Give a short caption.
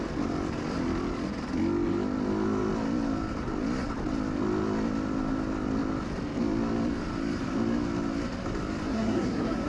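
Dirt bike engine running hard and revving up and down over and over.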